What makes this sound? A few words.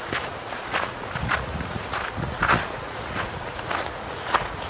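footsteps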